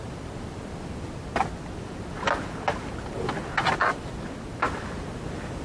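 A landing-net pole being picked up and swung out over the water, giving about six sharp, irregular clicks and knocks.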